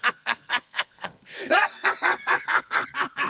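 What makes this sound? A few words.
laughter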